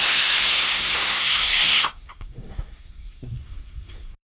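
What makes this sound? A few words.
steam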